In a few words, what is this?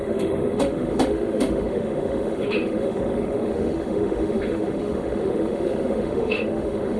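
hammer on anvil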